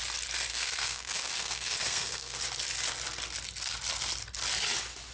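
Crinkly packaging bag from a mini doll's accessory pack being handled and crumpled in the hands, a continuous crackling rustle that dies down near the end.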